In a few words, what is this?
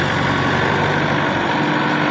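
backhoe loader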